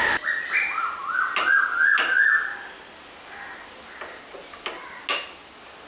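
A small bird chirping in a quick string of short, rising-and-falling notes, then a few sharp clicks as a wooden rolling pin knocks against a stone countertop, the loudest cluster near the end.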